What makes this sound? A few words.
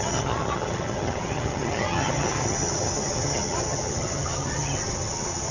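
outboard motor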